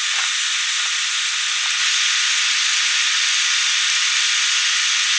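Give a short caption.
Steady hiss with a few faint, sharp clicks scattered through it as excess component leads are snipped off a small circuit board with side cutters.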